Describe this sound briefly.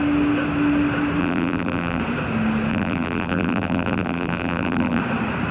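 Steady roar of a glassblowing studio's gas-fired furnace and glory-hole burners.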